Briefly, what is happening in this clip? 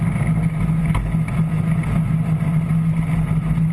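Light aircraft's propeller engine running steadily at low taxiing power, heard from inside the cockpit: an even, unbroken drone.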